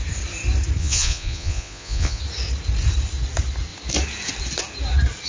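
Wind rumbling on the microphone, with a few faint sharp clicks scattered through and faint bird chirps in the background.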